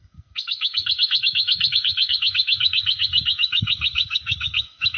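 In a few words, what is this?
songbird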